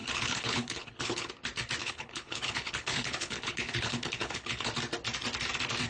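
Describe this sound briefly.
Fast, continuous typing on a STOGA mechanical keyboard: a dense stream of key clicks.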